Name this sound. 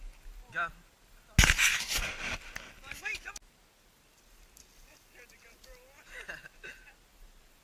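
splash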